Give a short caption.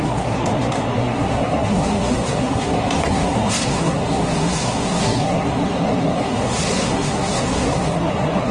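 Cabin noise of a Shinkansen bullet train pulling slowly into a station: a steady, loud running hum with several steady motor tones. A few brief higher-pitched noises rise over it.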